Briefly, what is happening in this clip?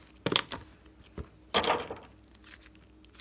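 Thin clear plastic blister packaging being handled and peeled away, crinkling and crackling in quick irregular snaps.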